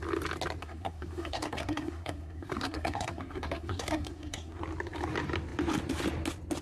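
Almonds and cashews rattling and clicking in a clear jar as they are shaken out onto a bowl of porridge: a dense, irregular run of quick clicks, busiest near the end, over a steady low hum.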